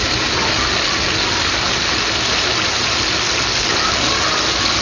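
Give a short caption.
Breaded chicken pieces deep-frying in hot oil in a karahi: a steady crackling sizzle.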